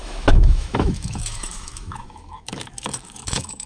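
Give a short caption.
A bunch of car keys jangling and clinking, mixed with footsteps and handling knocks, and two heavy thumps.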